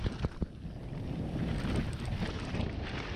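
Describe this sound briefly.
Wind rushing over the helmet- or body-mounted camera microphone while a mountain bike descends a rough downhill trail. The tyres rumble and the bike rattles with frequent short knocks from the ground.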